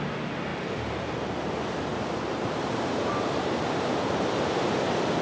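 Steady wash of wind and water, swelling slightly toward the end.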